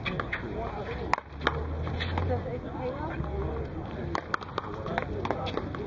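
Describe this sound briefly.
Paddleball being played: irregular sharp smacks of the rubber ball struck by paddles and rebounding off the concrete wall, with sneakers scuffing on the court. Players' voices chatter in the background.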